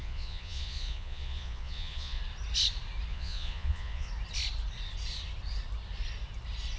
10:17 Berlin, Buch, Moorlinse - pond, wetland ambience
Deutschland, 27 June 2021